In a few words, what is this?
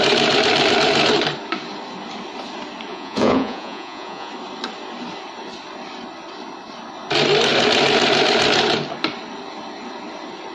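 sewing machine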